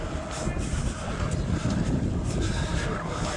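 Steady outdoor noise with a low rumble and hiss, as the camera is carried along a paved park path.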